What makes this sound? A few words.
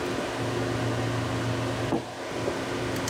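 drill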